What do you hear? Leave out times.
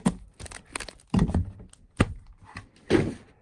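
Foil-wrapped Magic: The Gathering booster packs crinkling and rustling as they are handled, pulled from their box and stacked, with sharp tearing and crackling noises among the rustling and a few brief pauses.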